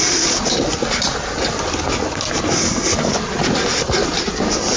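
Footsteps on a gravel footpath at a steady walking pace.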